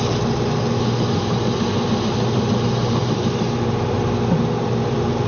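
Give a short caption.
Stationary power sanders running with wood pressed against them, heard in three cuts.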